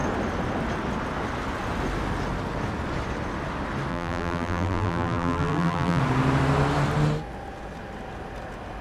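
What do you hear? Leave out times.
A city tram running close by, a loud steady rumble of wheels on rails.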